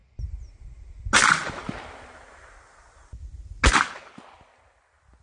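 Two sharp cracks about two and a half seconds apart, each trailing off briefly: a 9mm Luger FMJ cartridge going off in the open, outside a gun barrel.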